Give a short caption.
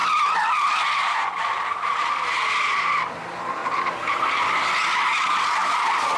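Tyres screeching loud and continuously as a 3.2-litre V6 Vauxhall Omega limousine drifts, with its engine audible faintly underneath.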